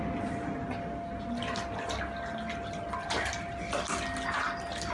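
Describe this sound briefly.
Asian small-clawed otters splashing and paddling in a shallow plastic tub of water: irregular splashes and sloshing against the tub's plastic sides.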